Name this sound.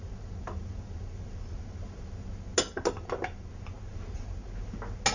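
dishes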